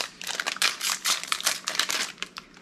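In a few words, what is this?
snack bag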